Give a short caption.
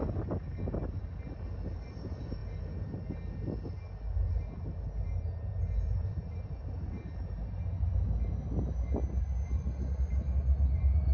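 Diesel freight locomotives approaching slowly, their engines rumbling and growing steadily louder.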